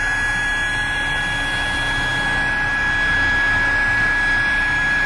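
Electric air mattress pump running steadily, a rushing blower noise with a constant high whine, as it inflates an air mattress.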